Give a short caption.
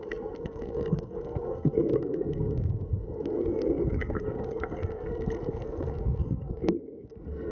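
Underwater sound heard through a waterproof camera: a muffled, steady rushing and gurgling of water and bubbles around swimming snorkelers, with a few sharp clicks.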